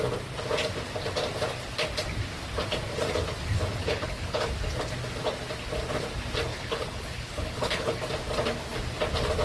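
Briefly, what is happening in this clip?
Hurricane rain falling, heavy drops tapping and pattering irregularly on a surface.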